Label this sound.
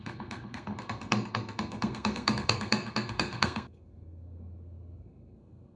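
spoon stirring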